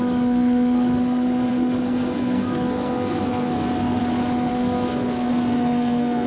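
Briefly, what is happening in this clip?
2005 Pik Rite 290 tomato harvester running at work, a loud, steady machine drone with a constant low hum that never changes pitch.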